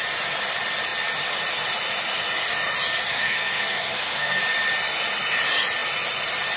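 Dyson Airwrap running with its round brush attachment: a steady rush of air with a thin, high motor whine.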